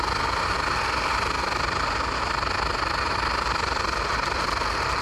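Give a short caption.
Portable canister gas stove burner running at full flame under a pot, a steady rushing noise that holds an even level throughout.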